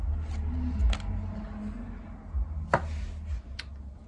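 Pokémon trading cards being handled by hand: faint rustling with a few light clicks as a card is moved aside, over a low steady hum.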